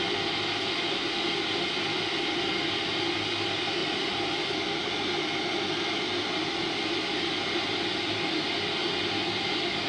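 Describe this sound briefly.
The Marmore Falls' torrent.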